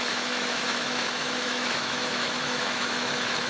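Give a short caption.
Electric hand blender with its mini chopper bowl attached, running steadily as it blends pesto ingredients.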